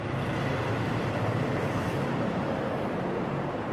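Loud, steady noise with a low, even hum underneath, with no break or change.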